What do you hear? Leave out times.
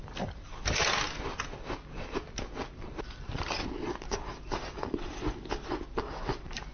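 Shaved ice being bitten and chewed close to the microphone: a dense, irregular run of crunches.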